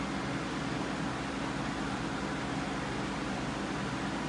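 Electric pedestal fan running steadily close by: an even airy noise with a low motor hum underneath.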